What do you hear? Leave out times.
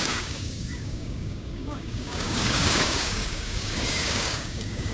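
Small waves washing onto a sandy beach, swelling and fading in slow surges, with faint distant voices over them.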